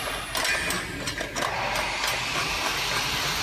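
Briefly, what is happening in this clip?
Light metallic clicks and taps as nuts are threaded by hand onto the bolts of the U-clamps holding a steel post to a road sign.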